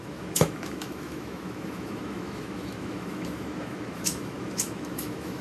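Eating sounds over a steady low hum: a sharp clink of a spoon on a foil food tray about half a second in, then a few soft mouth clicks while chewing bread.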